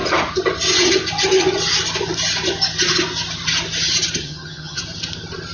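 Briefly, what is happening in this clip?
Large Caterpillar crawler bulldozer at work: steel track links clank and broken concrete cracks and scrapes under the tracks, over the steady low hum of its diesel engine.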